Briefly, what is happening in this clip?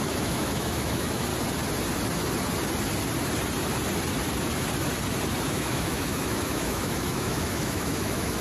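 The Rhine Falls, a large river waterfall, rushing loudly and steadily, a dense even roar of falling water.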